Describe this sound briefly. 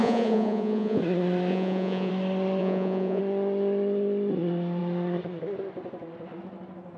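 Citroën C3 R5 rally car's 1.6-litre turbocharged four-cylinder engine accelerating hard through the gears.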